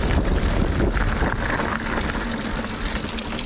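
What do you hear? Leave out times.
Mountain bike descending a dirt trail heard from a GoPro on the rider: steady wind rush over the camera microphone mixed with tyre rumble and the rattle of the Scott Ransom 910's frame and drivetrain.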